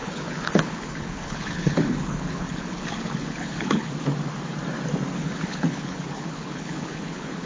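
Kayak paddles dipping into calm water: soft splashes and light knocks at irregular intervals, roughly every second or so, over a steady hiss of water and wind on the microphone.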